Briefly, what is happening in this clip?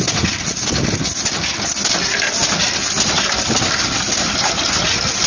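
The single-cylinder gas engine of an early Jacobson friction-drive tractor is running.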